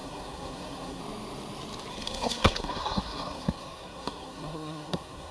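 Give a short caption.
Swarm of wild giant honeybees buzzing steadily around a comb being harvested.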